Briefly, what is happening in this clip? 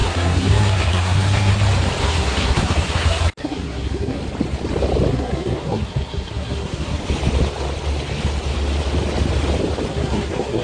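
A small aluminium boat's engine running steadily while under way, with water rushing along the hull and wind on the microphone.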